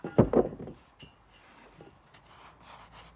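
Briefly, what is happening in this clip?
Sawn pine boards being handled: a few heavy wooden thuds.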